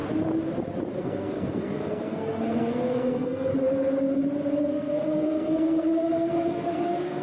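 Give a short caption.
Queensland Rail electric suburban train pulling away from the platform. Its traction motors give a steady whine that climbs slowly in pitch as the train gathers speed, over the rumble of wheels on rail.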